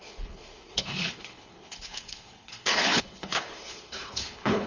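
A metal baking sheet being put into an oven, clanking against the oven rack and door: several sharp metal clanks and knocks, the loudest about three seconds in.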